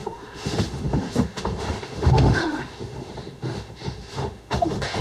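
A child clambering about on an inflated vinyl air mattress while wrapped in a blanket: irregular rustles and bumps, with one heavy thud about two and a half seconds in, joined by a short vocal sound.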